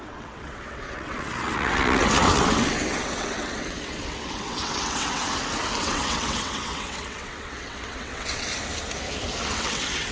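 Cars driving past close by on a wet road, one after another, with tyre hiss on the wet tarmac. The first pass, about one and a half to two and a half seconds in, is the loudest, and two more follow a few seconds apart.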